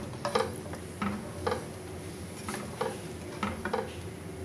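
Wooden spatula stirring thick nihari gravy in an aluminium pressure-cooker pot, with light irregular taps and scrapes against the pot's sides, about seven in all. The gravy is stirred steadily as flour slurry is worked in to thicken it.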